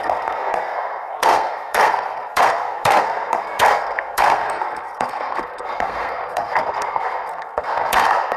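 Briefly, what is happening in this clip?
Rapid pistol fire in pairs and short strings, each shot echoing, as the shooter moves through a course of targets.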